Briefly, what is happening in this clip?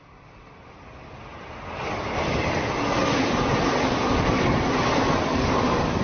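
Electric train approaching and passing close by at speed.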